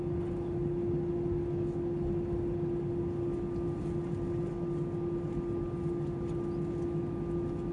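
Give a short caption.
Airbus A320 cabin noise during taxi after landing: the steady hum of the engines at taxi idle and the cabin air, with one strong steady tone running through it.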